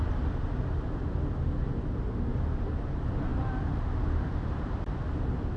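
Steady low rumble and wash of a ferry under way: its engine and the churning wake water behind the stern.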